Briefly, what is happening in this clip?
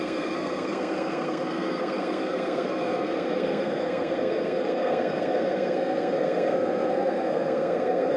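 Engine sound of radio-controlled heavy machine models, a steady idling diesel note.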